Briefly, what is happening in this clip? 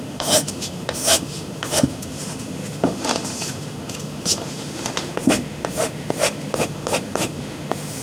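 Knife edge being stroked repeatedly across a sharpening surface, rapid rasping strokes while touching up one remaining spot on the edge.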